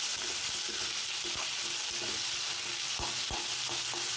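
Sliced onion, tomato, ginger, garlic and green chillies sizzling as they fry in hot oil in a kadai, stirred with a spatula, with a couple of sharp knocks of the spatula against the pan about three seconds in.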